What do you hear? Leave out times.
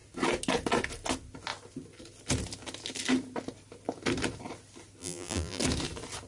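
Knife blade scraping old crumbly cork filler out of a welted shoe's sole cavity, in irregular short strokes, a few of them sharper and louder than the rest.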